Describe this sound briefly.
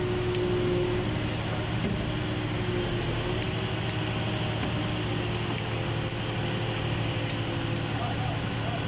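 Diesel engine of a mobile crane running steadily.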